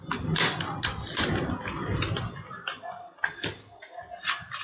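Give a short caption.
Small cardboard processor box and its clear plastic CPU clamshell handled and opened by hand: irregular sharp clicks and taps.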